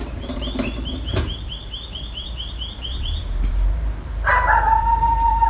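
A dog whining in a long, high, slightly wavering tone that starts about a second and a half before the end. Before it, a bird chirps rapidly, about five calls a second, for some three seconds, and a few short sharp sounds come near the start.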